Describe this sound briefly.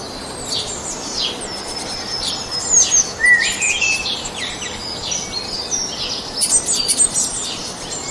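Small songbirds chirping and calling: many quick, high twittering notes.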